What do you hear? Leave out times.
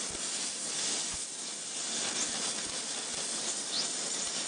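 Oxy-fuel cutting torch with an imitation cutting tip hissing steadily while held on a steel plate, its tip ground into the molten metal.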